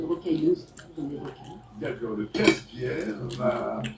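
Tableware clinking at a meal, with one sharp clink about two and a half seconds in, under background voices.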